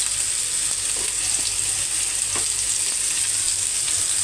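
Chicken seekh kebabs shallow-frying in oil on a flat pan over a full gas flame: a steady sizzle with a few faint crackles.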